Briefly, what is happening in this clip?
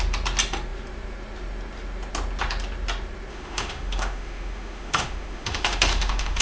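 Typing on a computer keyboard in irregular runs of keystrokes.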